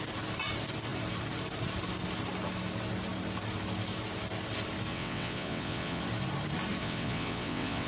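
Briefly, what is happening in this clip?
Tofu cubes frying in hot oil in an aluminium wok.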